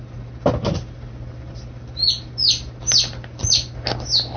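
Newly hatched bantam chicks peeping: a run of about five high, falling peeps, roughly two a second, starting about halfway through. A short handling noise comes under a second in.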